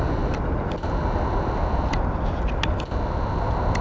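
Hi-rail pickup truck running along the rails, a steady engine and rolling noise with a few light, sharp clicks.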